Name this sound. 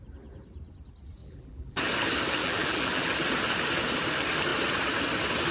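creek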